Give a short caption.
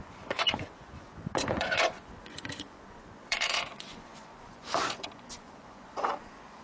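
Antique wooden sewing machine case being handled and shifted about.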